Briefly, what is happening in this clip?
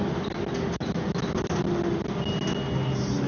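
Inside a city transit bus under way: a steady drivetrain and road rumble.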